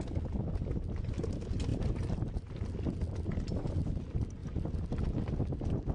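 Mountain bike rolling fast down a rough dirt singletrack: heavy wind noise on a handlebar-mounted action camera's microphone, with tyre noise and frequent clicks and rattles from the bike jolting over bumps.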